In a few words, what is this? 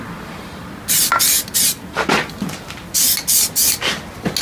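spray can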